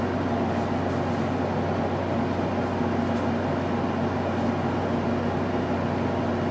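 A steady mechanical hum with an even hiss over it, unchanging throughout.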